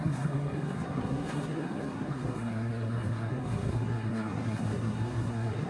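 Open-air city ambience: a steady low hum of traffic, with a few short bird calls near the start and once more near the end.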